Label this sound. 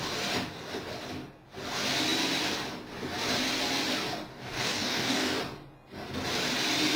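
winch motor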